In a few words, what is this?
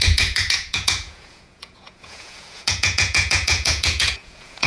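torch and lathe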